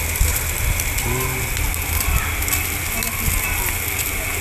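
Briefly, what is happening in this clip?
Charcoal barbecue grill sizzling, with scattered sharp crackles and pops over a steady hiss.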